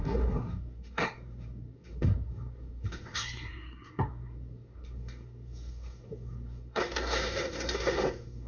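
Metal measuring cups clattering in a kitchen drawer, followed by a few separate knocks and a short metallic ring. About six and a half seconds in there is a longer scraping rustle as a metal canister is handled.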